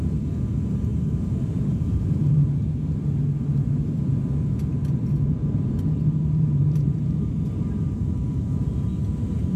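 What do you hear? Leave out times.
Steady engine and airflow drone of a passenger aircraft heard inside the cabin.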